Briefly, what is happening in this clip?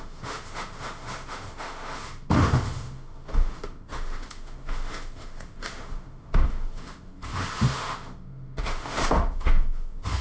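Cardboard shipping box being opened and unpacked: flaps and foam packing rubbing and rustling, with several dull thumps as the boxes are handled and set down on a counter.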